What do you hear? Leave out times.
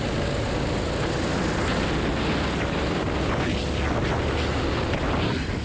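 Racing go-kart engine running at race pace, its pitch rising and falling again and again as it revs up the straights and drops for the corners.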